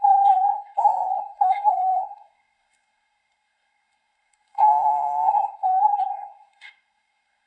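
Diamond dove cooing: a quick run of five short, clear coos, then after a pause of about two seconds a coarser coo followed by two shorter notes.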